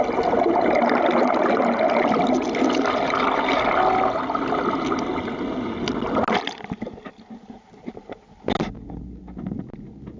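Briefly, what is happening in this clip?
Underwater rush and bubbling of water heard through a camera's waterproof housing.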